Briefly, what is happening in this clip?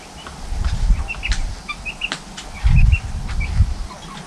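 Chickens calling faintly.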